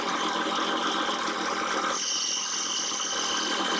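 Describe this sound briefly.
Bench drill press running, its bit boring into a small hardwood block.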